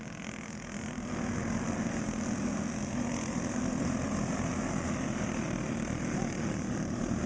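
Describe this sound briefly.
Several racing go-kart engines running hard in a continuous, dense drone as the pack laps the dirt track.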